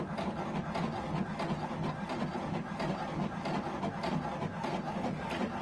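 HP DeskJet 2820e inkjet printer printing a page, its mechanism running steadily with rapid, evenly repeated clicks as the sheet feeds through.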